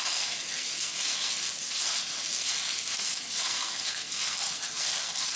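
Hand in a plastic glove squishing and rubbing pieces of silver carp in an oily fish-sauce marinade: irregular wet squelching mixed with plastic crinkling.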